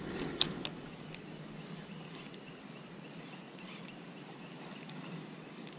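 Two sharp clicks from a Daiwa Crossfire 1000 LT spinning reel about half a second in, the bail snapping shut just after a cast, then faint ticks as the line is retrieved. Under it there is a faint steady insect buzz.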